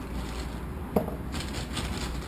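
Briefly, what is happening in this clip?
Plastic zip-top bags crinkling and rustling as vegetables are handled, with three light knocks.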